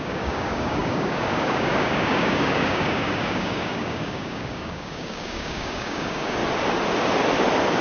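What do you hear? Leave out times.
Ocean surf breaking and washing up a sand beach: two long swells of rushing noise.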